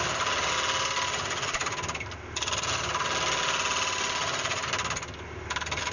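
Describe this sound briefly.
Woodworking power tool running steadily, with a constant whine and a few brief dips in level.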